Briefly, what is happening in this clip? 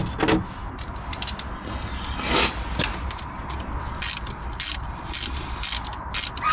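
Hand tools at work on the engine.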